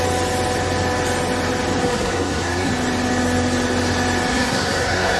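Vertical hydraulic clothing baler's electric pump unit running with a steady hum as the ram presses down on the load. A lower tone joins about one and a half seconds in.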